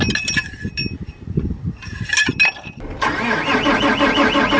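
Keys clicking and jingling in a John Deere tractor's ignition, with a few short high beeps. About three seconds in, the diesel engine starts cranking suddenly and loudly, pulsing evenly several times a second.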